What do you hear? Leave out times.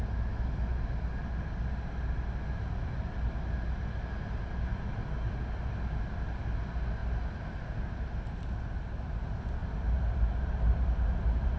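Cabin noise of a Hokkaido Shinkansen train running at speed, heard from inside a passenger car.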